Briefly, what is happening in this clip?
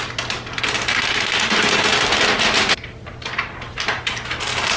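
Clear protective plastic film being peeled off a flat-screen TV and handled, crackling in dense rapid clicks.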